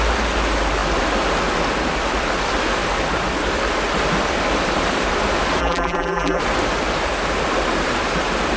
Bow River bend near Banff
high water flow on a side tributary of the Bow River